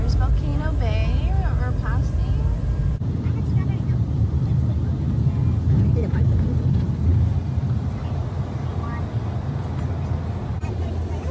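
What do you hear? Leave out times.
Low, steady rumble of a bus's engine and road noise heard from inside the bus, with faint voices of other passengers.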